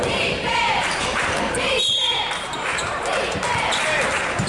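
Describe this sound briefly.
A basketball being dribbled on a hardwood gym floor, its bounces echoing in a large gymnasium over steady crowd chatter.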